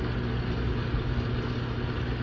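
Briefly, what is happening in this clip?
A motor running at a steady speed: a constant low, even-pitched hum.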